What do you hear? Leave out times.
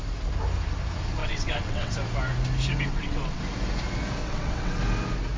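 Pickup truck engine and road rumble heard from inside the cab.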